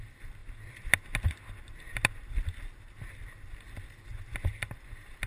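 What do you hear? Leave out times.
A mountain bike rattling and knocking as it rides fast over a rough dirt trail, with a steady low rumble of wind and ground noise on the bike-mounted camera's microphone.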